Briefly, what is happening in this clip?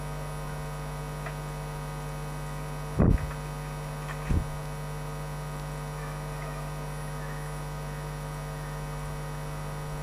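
Steady electrical hum from the recording setup, with scattered keyboard and mouse clicks at a computer.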